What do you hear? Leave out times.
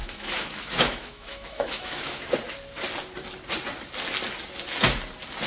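Handheld cordless twin-cup mite-remover vacuum switched on.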